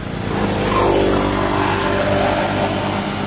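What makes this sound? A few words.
vehicle engine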